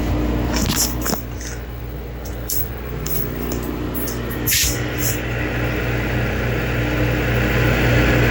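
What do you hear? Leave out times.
Static hiss from a 1978 Hitachi portable color TV with snow on its screen, over a steady low hum.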